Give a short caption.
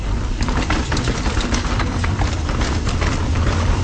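Mountain bike rolling fast down a stone-paved path: a continuous low rumble from the tyres on the stones, with the frame and drivetrain rattling and clicking at every bump.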